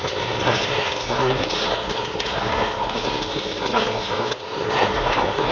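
Noodles and vegetables sizzling in a hot frying pan, with a spatula scraping and clicking against the pan as they are tossed.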